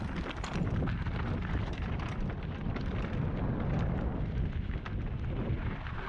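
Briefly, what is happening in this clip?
Mountain bike riding down a rocky, gravelly trail: tyres crunching over loose stones and rock slabs, with frequent sharp knocks and rattles from the bike, under rumbling wind noise on the camera microphone.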